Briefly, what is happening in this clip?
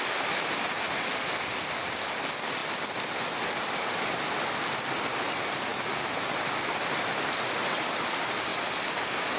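Heavy storm rain pouring down steadily on the water and the docks, a dense, even hiss.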